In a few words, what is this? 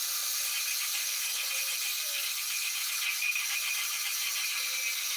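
lathe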